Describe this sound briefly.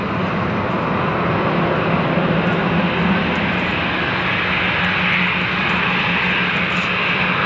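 Airbus A320-214's twin CFM56-5B turbofan engines running at low taxi power, a steady jet engine noise, as the airliner rolls slowly after landing.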